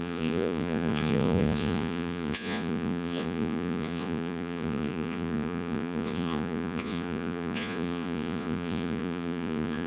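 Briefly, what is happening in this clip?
Chicken gizzards, liver and chopped onion sizzling in a hot wok, with the scrape and clink of a steel spoon stirring them.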